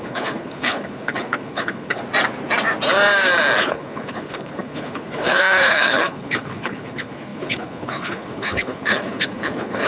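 Brown boobies calling: three drawn-out honking calls, each under a second long and rising then falling in pitch. The first two come about 2.5 and 5.5 seconds in, the last right at the end, with scattered short clicks between them.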